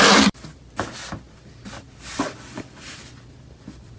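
A short rasping rip of packing tape being pulled and torn from a handheld dispenser on a cardboard box, followed by a few faint taps and rustles.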